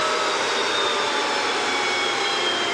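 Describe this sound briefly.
Tejas light combat aircraft's General Electric F404 turbofan running on the ground: a steady loud rush with a whine that falls slowly in pitch as the engine winds down.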